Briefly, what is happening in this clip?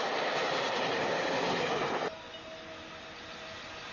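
Container freight train's wagons passing at speed close by, a steady loud rush of wheel and rail noise.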